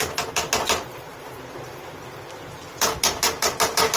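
A stainless steel mesh strainer knocked against the rim of a metal kadai to shake drained penne out into the sauce: a run of about five quick taps, then after a pause of about two seconds a second run of about eight.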